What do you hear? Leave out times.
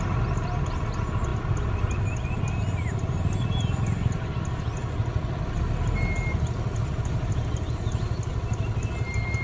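Low, steady rumble of idling vehicle engines, with scattered short bird chirps over it.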